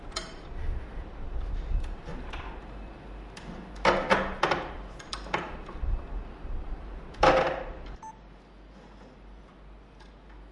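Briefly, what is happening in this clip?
Knocks and metal scrapes as a flat steel strip is worked through a hand-lever roller bender. Later an angle grinder with a thin cutting disc cuts through the steel strip.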